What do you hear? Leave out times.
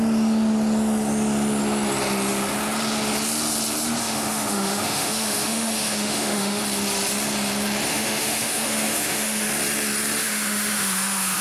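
Super stock diesel pulling truck, a Dodge Ram, running flat out under load while pulling the sled.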